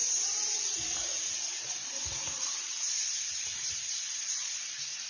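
Bathroom sink tap turned on suddenly and running in a steady, loud hissing stream of water.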